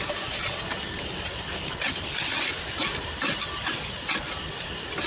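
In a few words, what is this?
hoe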